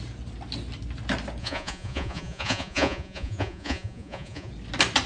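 Irregular clicks and knocks of a LUCAS mechanical chest-compression device being fitted and latched onto a CPR manikin, the loudest pair of knocks near the end, over a steady low hum.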